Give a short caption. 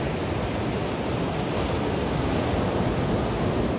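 Small ocean waves breaking and washing up the beach.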